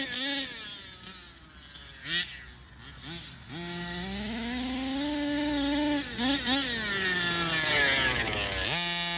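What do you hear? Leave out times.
HPI Baja 5B petrol RC buggy's small two-stroke engine, geared 19/55, revving hard in repeated bursts of throttle, its pitch climbing and falling with each run.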